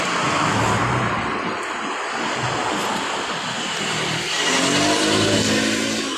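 Motor vehicle engine running nearby over a steady traffic din, growing louder and higher in pitch about four and a half seconds in as it revs past.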